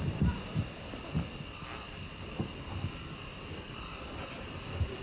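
Steady high chirring of crickets, a night ambience under the stage scene, with a few soft low thuds of movement on the stage, the strongest about half a second in.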